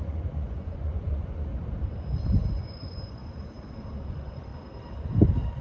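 Class 156 diesel multiple units running at the platform: a steady low diesel drone, joined about two and a half seconds in by a thin high squeal. Two short low thumps, the second near the end and the loudest sound.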